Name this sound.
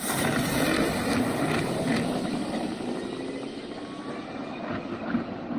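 dragster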